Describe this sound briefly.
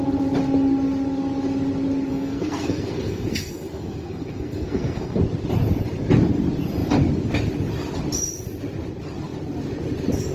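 Open freight wagons of an Indian Railways goods train rolling past close by, their wheels rumbling and clattering over the rail joints.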